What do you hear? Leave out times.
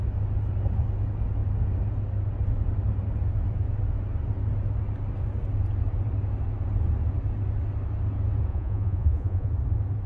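Steady low road rumble of a car cruising at highway speed, heard inside the cabin: tyre and engine noise, strongest at the bass end.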